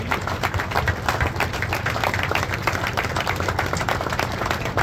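Crowd applauding: many people clapping steadily and unevenly, with a steady low hum underneath.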